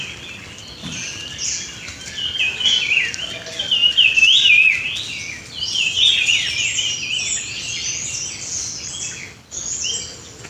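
Several small birds singing and chirping at once: a dense, overlapping run of quick high notes, stepping and gliding in pitch, loudest from about two and a half to six and a half seconds in and breaking off for a moment near the end.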